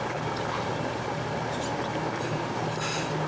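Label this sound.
water tap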